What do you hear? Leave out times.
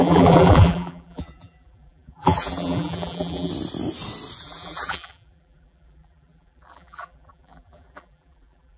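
Slime squelching as it is squeezed out of slime-filled rubber balloons into a bowl.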